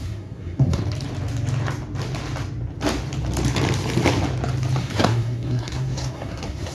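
Clear plastic packaging crinkling and rustling in irregular bursts as wrapped suit packs and fabric are handled and laid on a table, with a sharp tap near the end, over a low steady hum.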